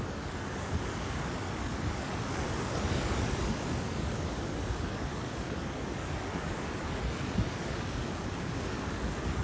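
Ocean surf washing steadily on a beach, with wind rumbling on the microphone.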